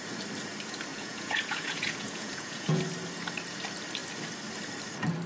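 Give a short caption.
Tap water running into a stainless steel sink while soapy hands are rubbed and rinsed under the stream, with small splashes.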